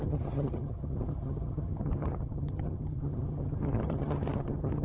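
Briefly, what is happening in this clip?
Wind buffeting the camera microphone.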